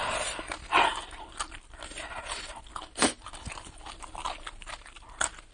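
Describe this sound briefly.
Close-miked eating sounds from a spicy meal.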